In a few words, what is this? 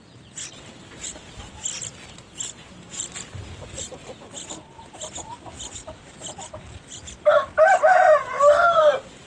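rooster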